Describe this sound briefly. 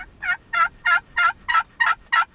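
Glass friction turkey call (pot call) worked with a striker.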